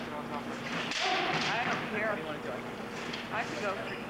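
Voices shouting over a steady murmur of chatter: one long, loud shout about a second in and a short one near the end.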